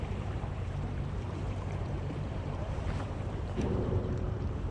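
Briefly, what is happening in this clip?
Shallow creek water rushing over gravel, with wind buffeting the microphone.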